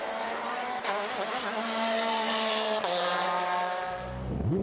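Porsche 911 RSR race car's flat-six engine at racing speed, its pitch climbing under acceleration and dropping sharply at gear changes about one and three seconds in. Near the end a different, louder engine note sweeps up in pitch and then holds steady.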